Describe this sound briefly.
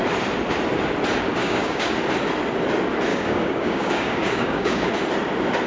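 New York City Subway R46 train pulling into an underground station and running along the platform: a steady rumble of the cars with the clickety-clack of wheels over the rail joints.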